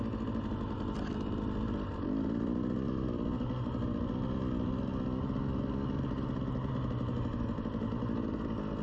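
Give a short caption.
KTM 300 two-stroke dirt bike engine running at low trail speed, heard close from a camera on the bike.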